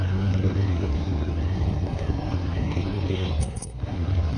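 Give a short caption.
Busy street ambience: a steady low rumble of motor traffic from passing auto-rickshaws and motorbikes, with general market bustle.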